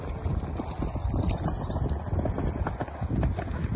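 Hoofbeats of a ridden horse on grass turf: a quick, uneven run of dull thuds.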